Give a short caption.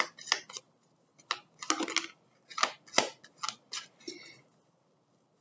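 A deck of oracle cards being shuffled by hand.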